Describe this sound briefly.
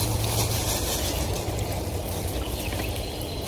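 Spring water pouring steadily from metal pipe spouts and splashing onto wet boards and ground, with a few brief knocks along the way.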